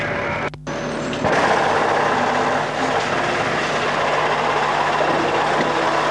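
Truck engine running: a steady low hum under a broad, noisy rush. The sound drops out briefly less than a second in and comes back louder about one and a half seconds in.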